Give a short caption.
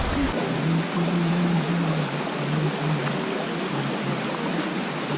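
Small forest stream running over stones, a steady rushing of water.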